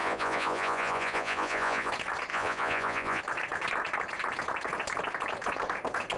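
A roomful of students applauding: many hands clapping together, starting suddenly and keeping up steadily.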